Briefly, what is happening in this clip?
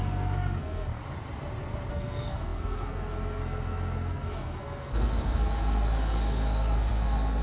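A 60-ton barge-mounted crane's engine running under load as it lifts a roughly 20,000-pound cabin cruiser in slings.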